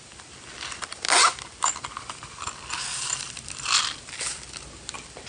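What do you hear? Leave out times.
Small plastic containers being handled while sequins, sprinkles and foam beads are shaken out of them onto slime. It comes as scattered sharp clicks and taps with crinkly rustling between them.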